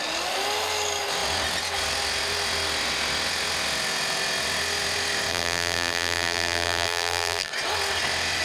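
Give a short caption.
Kreg plunge track saw switched on.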